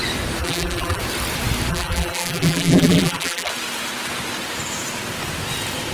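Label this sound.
ambience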